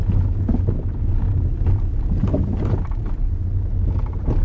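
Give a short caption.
Car driving slowly over a rough gravel track: a steady low rumble of engine and tyres, with irregular knocks and crunches from stones and bumps under the wheels.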